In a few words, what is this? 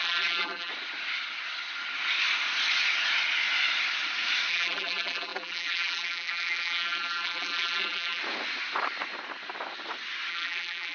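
drone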